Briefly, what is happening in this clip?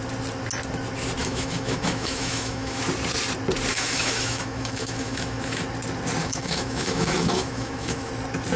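Packing tape on a cardboard box being slit open with a blade: irregular scraping and ripping, with sharp clicks and taps of the blade on the cardboard.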